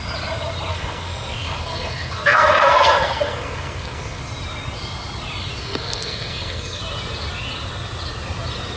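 A wild turkey gobbler gobbles once about two and a half seconds in, a loud, close, rattling call lasting about a second.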